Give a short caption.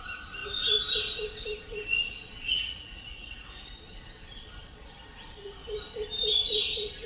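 Birds chirping and calling in bunches of quick high falling notes, coming in three spells.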